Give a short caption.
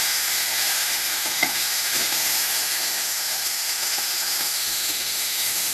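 Whole pomfret shallow-frying in hot oil in a kadai over a high gas flame: a steady, even sizzle.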